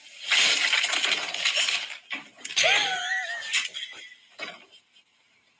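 A short comedy reel's soundtrack played from a phone speaker held up to the microphone: a noisy, crash-like burst about half a second in, then a brief voice-like sound that swoops up and down in pitch, fading out before the end.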